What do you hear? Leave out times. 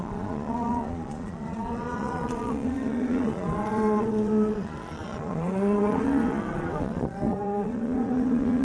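A herd of cattle, cows and calves, mooing continuously, many calls overlapping one another.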